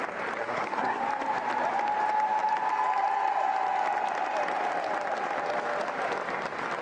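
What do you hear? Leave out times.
Audience applauding steadily in a large hall.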